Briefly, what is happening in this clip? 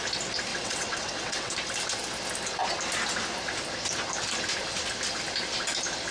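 Chicken egg rolls deep-frying in hot oil at 350°F in an electric deep fryer: a steady sizzle with many scattered sharp pops and crackles as the wrappers crisp.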